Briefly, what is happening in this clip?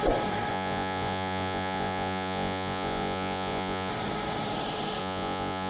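Conventional engine lathe running and turning a metal shaft held between centres and driven by a faceplate and lathe dog, with the tool cutting: a steady mechanical whine with hiss.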